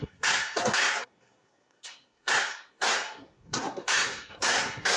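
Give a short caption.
Hammer blows on galvanized sheet metal as the edge of a duct piece is worked against a bench: first a few separate ringing strikes.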